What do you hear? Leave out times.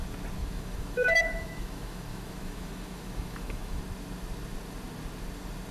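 A steady low rumble of background noise.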